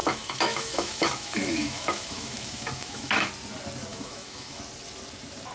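A spatula stirring and scraping a pan of spices, curry leaves and turmeric frying in sizzling oil: several sharp scrapes and clinks in the first three and a half seconds, the loudest a little after three seconds, then only the sizzle.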